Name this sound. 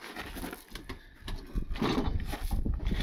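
crate scraping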